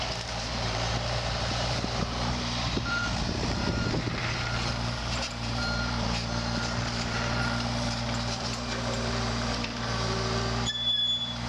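John Deere 35G compact excavator working: its diesel engine runs steadily while a warning alarm sounds in short, evenly spaced beeps through the middle. Around three seconds in there is a rough rumble of the bucket working the dirt, and a brief rising hydraulic whine near the end.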